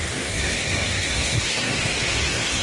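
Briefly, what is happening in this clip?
Steady rushing of water spilling over a stepped stone weir into a pond.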